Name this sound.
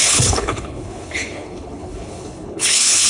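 faucet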